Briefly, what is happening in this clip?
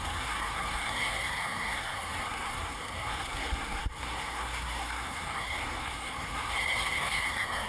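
Racing kart's engine running under load, heard from on board, with wind and road noise.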